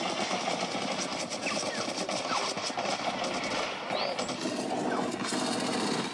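Protest crowd noise: a dense, fast clatter with a few short rising whistles through it.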